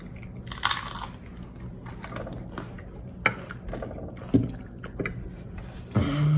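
Close-up chewing of a crunchy hard-shell chicken taco: a crunching bite about half a second in, then chewing with a few sharp crackles of the shell. A brief low hum comes near the end.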